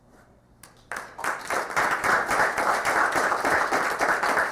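Audience applauding, starting suddenly about a second in after a brief quiet and going on as dense, steady clapping.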